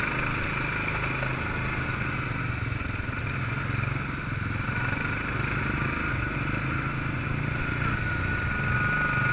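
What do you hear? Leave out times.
ATV engine running steadily as the quad rides along, its pitch rising and falling slightly.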